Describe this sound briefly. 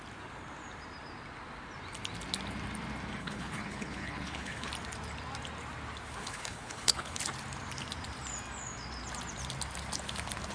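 Mute swans feeding at the water's edge, dabbling and splashing with their bills, with scattered clicks.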